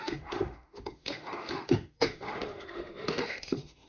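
Fingerboard being ridden: its small wheels rolling with a rough rattle, broken by irregular sharp clacks of the deck and trucks striking the surface.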